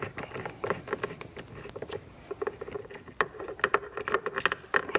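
Irregular small clicks and scratches of a hand Torx T25 screwdriver turning two screws out of a door pull-handle recess, with the screws rattling in the fingers as they come free.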